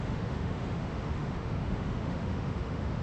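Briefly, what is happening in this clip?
Heavy rain pouring steadily, with wind.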